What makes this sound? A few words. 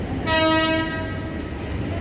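train horn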